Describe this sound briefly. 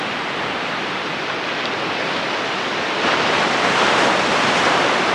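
Ocean surf breaking and washing up the sand in a steady rush of water.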